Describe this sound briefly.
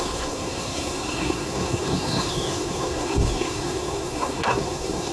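Beef cubes sizzling quietly in a pan over a canister gas camp stove, with birds chirping now and then.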